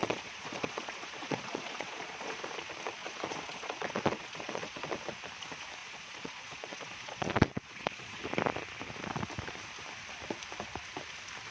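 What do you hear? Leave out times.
Steady rain falling on foliage and wet ground, a dense patter of drops.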